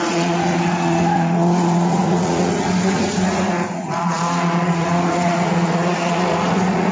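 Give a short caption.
Several race cars' engines running hard around a circuit, overlapping, their pitch rising and falling as they accelerate and shift.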